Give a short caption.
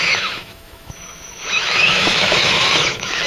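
High-pitched whine of a radio-controlled crawler's electric motor and gear drivetrain turning its snow tracks, the pitch wavering with speed as it drives through snow.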